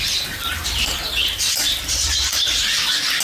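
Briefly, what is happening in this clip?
Gima shak fritters sizzling and crackling in hot oil in a metal wok, with a metal spatula pressing and scraping against the pan now and then.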